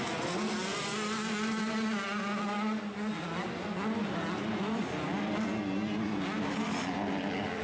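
Motocross bike engines revving on the track, the pitch rising and falling as the throttle opens and closes.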